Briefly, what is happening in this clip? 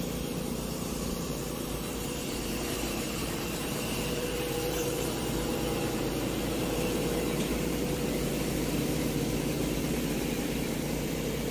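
Hydraulic excavator's diesel engine running steadily at idle.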